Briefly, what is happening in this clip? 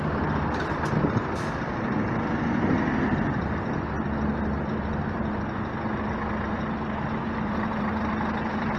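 Scania P 360 tractor units' diesel engines running as trucks drive slowly past at close range.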